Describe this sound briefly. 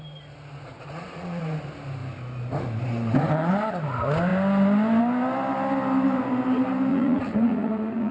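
A rally car's engine approaches and goes through a tight chicane.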